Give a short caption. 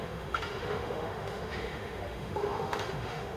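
Badminton rallies: several sharp racket hits on the shuttlecock at irregular intervals, echoing in a large sports hall over a steady background murmur.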